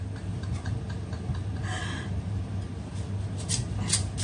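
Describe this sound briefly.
Kitchen knife cutting through a hard kalabasa squash on a cutting board.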